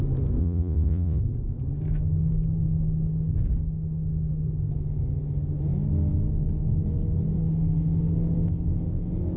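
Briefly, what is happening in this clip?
Renault Clio RS's turbocharged four-cylinder engine running hard on a race track, its revs climbing, holding and dropping several times with gear changes and lifts for corners, over steady wind and road noise.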